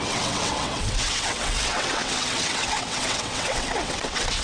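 Thin plastic takeout bag crinkling and rustling as it is packed with vegetables and twisted shut by hand, in a series of quick crackles. A low rumble sits underneath from about a second in, and faint voices are in the background.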